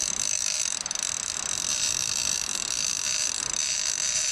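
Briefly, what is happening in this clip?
Small ocean surf washing onto the beach, a steady hiss with a low rumble underneath.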